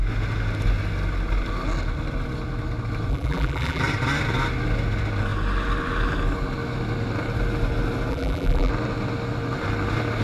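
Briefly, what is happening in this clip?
Snowmobile engine running at race speed, heard from on board, its pitch rising and falling again and again with the throttle, over wind and track noise.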